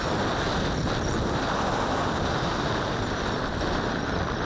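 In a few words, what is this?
wind noise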